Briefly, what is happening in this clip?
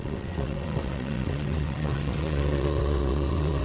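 Motor vehicle engine running close by.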